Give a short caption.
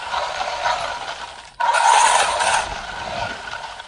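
WLtoys 144001 electric RC buggy driving over bumpy grass and dry leaves, recorded from a camera on the car: a steady high motor whine over rattling drivetrain and crunching tyre noise, cut by brief dropouts as the throttle is lifted.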